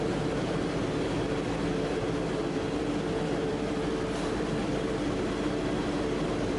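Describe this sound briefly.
PP/PET strapping extrusion line running: a steady machine hum and rushing noise, with a few constant low tones that do not change.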